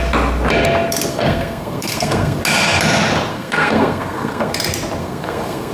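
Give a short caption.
Click-type torque wrench on a wheel's lug nuts.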